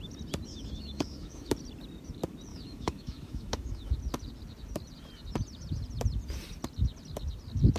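Soccer ball being juggled, each touch of the foot or thigh a short thud in a steady rhythm of about one and a half touches a second. Small birds chirp throughout.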